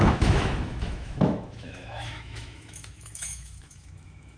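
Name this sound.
objects handled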